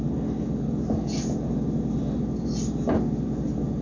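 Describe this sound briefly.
Utensil stirring stiff cookie dough in a stainless steel mixing bowl.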